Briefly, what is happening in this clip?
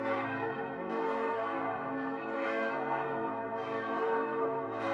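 Church bells pealing: several bells ringing together in a continuous peal of overlapping strikes.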